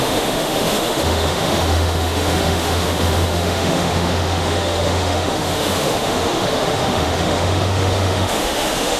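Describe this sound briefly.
Steady rushing of stream water pouring out of a culvert pipe and over a small riffle into a pool.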